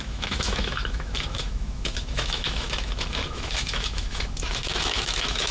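Plastic model-kit sprues clicking and rattling against each other as they are handled, with some crinkling of plastic bags and packing sheet, in irregular taps that get busier near the end.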